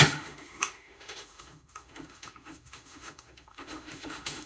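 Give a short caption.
Handling noise of a chrome handheld shower head and its hose.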